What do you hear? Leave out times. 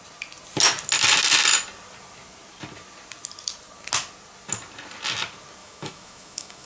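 K'nex rods clicking into plastic K'nex connectors by hand.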